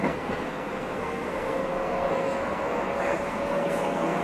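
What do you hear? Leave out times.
Hokuso 9100 series electric train pulling away and gathering speed, heard from inside the car: the traction motor whine rises slowly in pitch while the running noise grows louder.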